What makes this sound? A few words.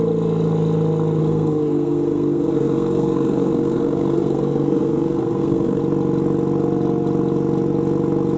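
car exhaust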